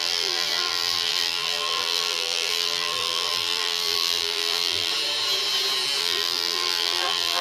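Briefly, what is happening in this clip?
Kalibr 755 W angle grinder with a small, worn-down cut-off disc cutting through 5 mm steel plate under load. It makes a steady high grinding sound, with the motor's pitch wavering slightly as the disc bites.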